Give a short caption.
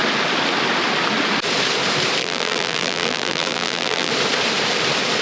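Steady rush of a small waterfall and a rocky forest stream running full after rain.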